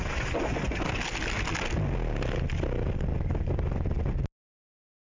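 A car ploughing off the road through bushes and tree branches: a loud, continuous rush of scraping and crashing against the body, which cuts off abruptly near the end.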